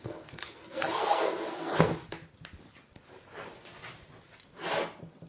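Cardboard shipping box being handled and turned over on a tabletop: a rubbing, scraping stretch, a sharp knock as the box meets the table about two seconds in, and another brief scrape near the end.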